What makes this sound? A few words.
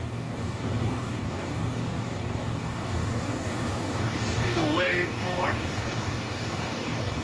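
rectifier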